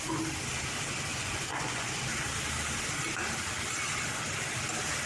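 Chopped onions sizzling as they fry in hot oil in a pressure cooker, stirred with a spatula, with three sharp taps of the spatula against the pan.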